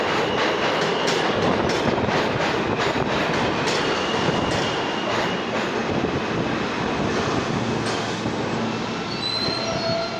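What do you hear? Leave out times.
R160A subway train running into the station, its wheels clicking rapidly over the rail joints under a steady rumble, with brief high wheel squeals.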